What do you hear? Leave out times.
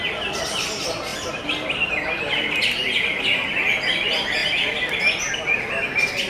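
Many caged green leafbirds (cucak hijau) singing at once in a dense, unbroken chorus of quick chirps and trills.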